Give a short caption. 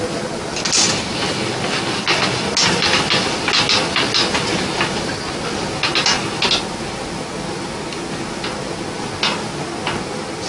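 Irregular sharp clicks and light knocks of a thin sheet-metal strip being handled on a wooden workbench and clamped between the bench's jaws.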